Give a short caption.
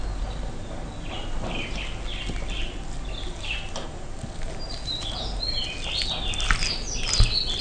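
Fingers mixing soft, starchy rice and mashed potato on a plate, making small wet squishes and sticky clicks close to the microphone.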